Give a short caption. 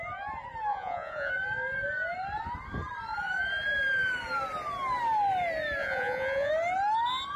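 Patrol car sirens wailing.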